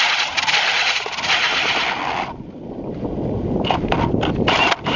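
Strike Master Lite Flite 8-inch ice auger driven by a Milwaukee Fuel 2804 brushless drill, boring through lake ice: a loud, hissing scrape of the blades chewing ice and throwing out chips. It stops about two and a half seconds in, then starts again in short spurts near the end.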